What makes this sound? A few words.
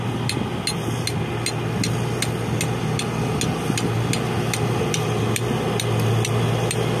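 backhoe loader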